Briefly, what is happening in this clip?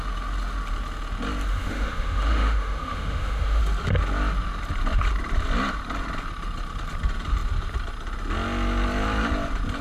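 Bike being ridden along a rough dirt singletrack.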